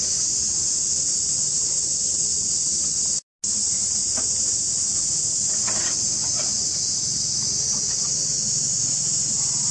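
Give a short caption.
Steady, high-pitched chorus of insects droning without a break, with a few faint ticks scattered through.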